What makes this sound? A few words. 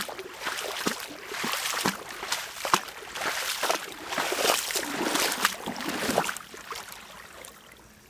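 water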